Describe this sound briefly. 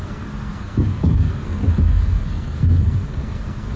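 Wind rumbling on the microphone of a bow-mounted camera on an Epic V10 Sport surfski under way.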